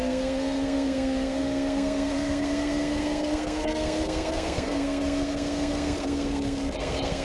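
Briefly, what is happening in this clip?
Legends race car's Yamaha motorcycle engine, heard from inside the cockpit, running hard at high revs under racing load; its note rises and falls through the corners with several sudden steps in pitch from gear changes.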